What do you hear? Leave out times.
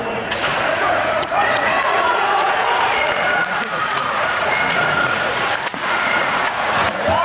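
Ice hockey game in play: indistinct shouting voices, with sharp clacks of sticks and puck and knocks against the boards a few times.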